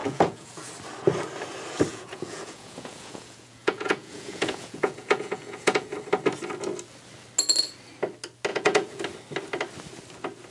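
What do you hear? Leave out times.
Irregular knocks and clatter of a CD player's sheet-metal chassis being handled and turned over on a table. Later comes the scraping and clicking of a hand screwdriver working at the case screws.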